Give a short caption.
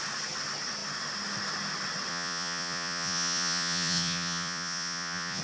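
Airbus A320-family airliner's jet engines at taxi thrust: a steady high whine over a rush of engine noise, swelling briefly now and then.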